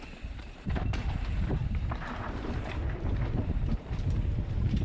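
Wind buffeting a helmet-mounted camera's microphone over the rumble and clatter of a downhill mountain bike running fast over a rough dirt trail, getting louder about a second in.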